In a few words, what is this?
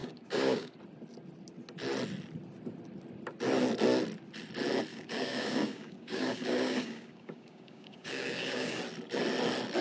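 electric knife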